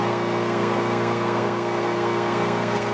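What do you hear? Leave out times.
Manual circular sawmill running steadily, its large circular blade spinning free between cuts with the power unit driving it, a constant hum of several steady tones.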